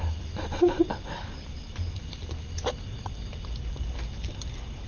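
Soft eating sounds: durian flesh being bitten and sucked off the seeds, with a few small clicks and a brief hum of a voice about a second in. A faint low rumble sits underneath.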